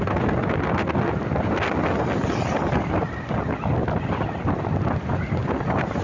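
Wind buffeting the microphone: a loud, steady rumbling noise with a few brief crackles.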